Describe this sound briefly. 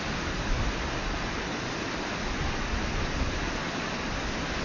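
Steady rush of the Brooks River's flowing water.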